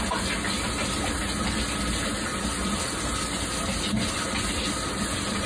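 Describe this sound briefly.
Kitchen faucet running steadily while hands are washed under it.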